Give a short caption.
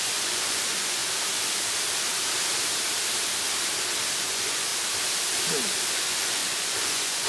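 Tall waterfall: a steady, unbroken rush of falling water, even in level throughout.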